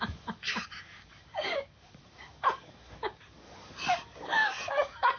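A toddler's short, high-pitched vocal sounds, squeals and breathy huffs, coming in quick bursts.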